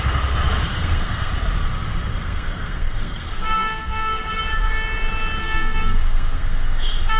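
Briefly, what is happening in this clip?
Vehicle horns honking in slow, jammed traffic over a steady low rumble of engines.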